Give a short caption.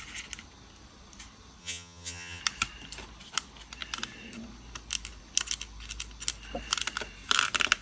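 Small Phillips screws being driven into the plastic housing of a Viofo A119 dashcam with a precision screwdriver: scattered, irregular light clicks and ticks of the driver tip turning in the screw heads.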